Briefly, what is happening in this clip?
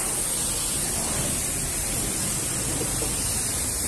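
Pressure-washer jet spraying the painted cab and grille of a Volvo FH truck, rinsing off the soap: a steady, high hiss of water on the panels.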